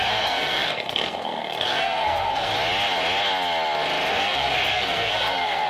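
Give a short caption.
Two-stroke chainsaw running at high revs while cutting a felled coconut trunk, its pitch wavering up and down over and over under the load.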